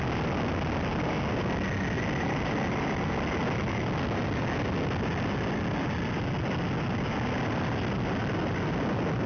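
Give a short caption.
Dirt bike engine running under way, heard from on board the moving bike, buried in loud wind rush on the microphone. The sound is continuous and distorted, with the engine note drifting up and down.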